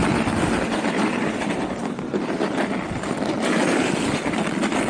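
Steady rushing noise of riding a fat-tire bicycle along a snowy road: wind on the microphone and the tyres on packed snow, swelling briefly about three and a half seconds in.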